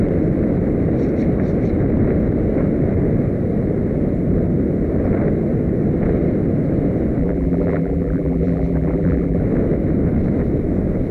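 Air rushing over the onboard camera's microphone on a Solius RC glider flying low, a steady deep buffeting with a few faint clicks, swelling louder near the end as the plane comes down toward the grass.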